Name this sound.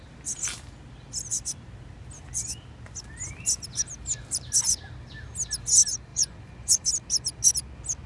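baby birds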